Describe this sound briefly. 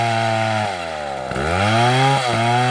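Stihl MS720 chainsaw ripping lengthwise along a palm log at full throttle.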